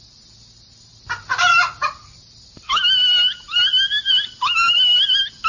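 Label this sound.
animal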